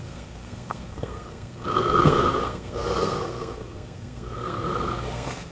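A man breathing hard through pursed lips against the burn of a freshly eaten Carolina Reaper pepper. There are three faint, drawn-out breaths, each with a slight whistle, the first about one and a half seconds in.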